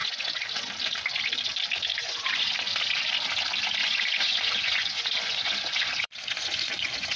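An egg frying in hot oil in a wok: steady sizzling full of small crackling pops. It cuts out suddenly for a moment about five and a half seconds in.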